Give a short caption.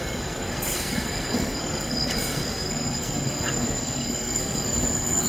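PKP Intercity passenger coaches rolling along the platform with a steady rumble of steel wheels on rail.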